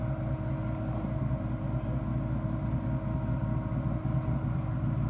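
A Jeep's engine running steadily at a constant pitch, a continuous low drone with no revving.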